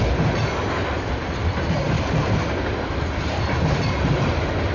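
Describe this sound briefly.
Covered hopper cars of a freight train rolling past at close range, their steel wheels clacking over the rail joints in a continuous rumble.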